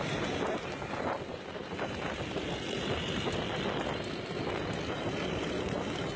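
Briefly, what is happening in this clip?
Steady, loud rushing noise of wind buffeting the microphone over a running vehicle, with no clear rhythm.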